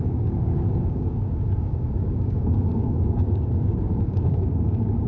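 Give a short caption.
Car engine and tyre noise on the open road, a steady loud rumble.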